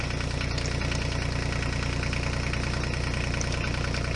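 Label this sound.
tractor engine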